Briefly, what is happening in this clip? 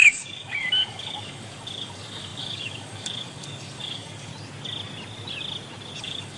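Birds calling.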